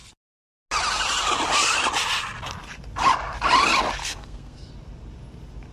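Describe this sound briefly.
Toy RC stunt car's electric motors whirring in a long series of short throttle bursts as the car is driven over loose gravel.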